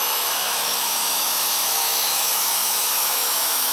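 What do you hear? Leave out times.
A few sharp clicks.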